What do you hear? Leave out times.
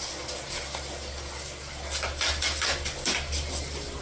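Oracle cards being shuffled by hand: scattered soft clicks and taps of card edges, over a low steady hum.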